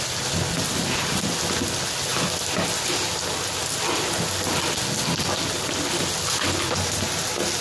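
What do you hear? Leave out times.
Steady hiss with scattered small crackles and pops as papad is roasted over an open gas burner flame, with onions frying in a wok on the next burner.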